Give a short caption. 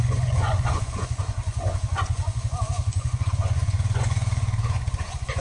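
Feral hogs in a net trap grunting.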